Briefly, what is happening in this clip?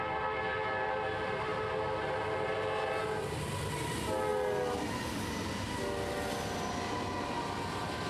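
Freight locomotive horn blowing a chord at the grade crossing.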